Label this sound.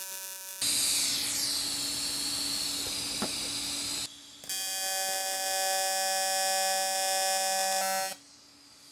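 TIG welder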